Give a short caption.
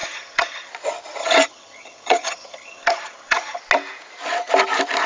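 Hand-forged T-shaped axe, wrought iron with a steel bit, hewing a cleaved section of ash: about seven sharp chops, in two quick runs of three with one between. Longer rasping, splitting sounds as the wood gives.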